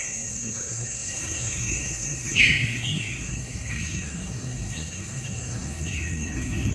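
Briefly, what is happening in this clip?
Forest stream ambience: a steady high insect drone with birds calling over it, repeated sharp falling chirps.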